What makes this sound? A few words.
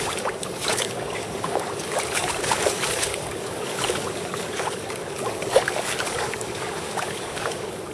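water splashing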